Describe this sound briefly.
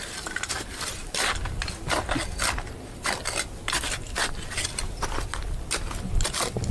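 Hand tool digging and scraping in stony ground.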